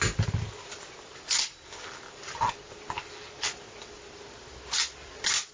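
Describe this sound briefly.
Sharp metallic clicks and clacks from the action of an ICS M1 Garand airsoft electric gun as its operating rod handle and dummy bolt are pulled back, caught and released, about a dozen, often in quick pairs.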